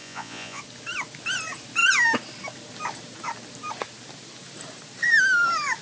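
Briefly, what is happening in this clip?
Two-week-old puppies squeaking and whimpering: many short, thin squeaks scattered throughout.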